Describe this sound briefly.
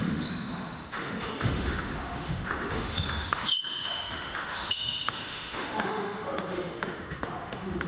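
Table tennis balls clicking off bats and the table in a run of rallies, the hits coming in quick irregular series with pauses between points.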